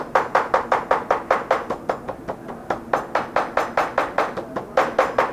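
Knife chopping raw duck meat on a cutting board in a quick, even rhythm of about five strikes a second, mincing the meat for laap.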